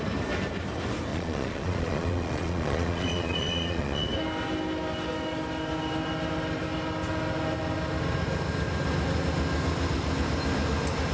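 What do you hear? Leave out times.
VIA Rail diesel-hauled passenger train rolling past.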